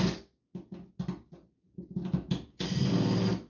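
Impact wrench run in short bursts on the barn door rail's bolts: a brief burst, several quick ones, then a longer run of nearly a second and one more brief burst.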